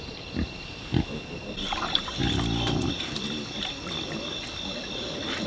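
A farm animal grunting, low and short, with one longer grunt about two seconds in. Over it runs a steady high buzz of insects.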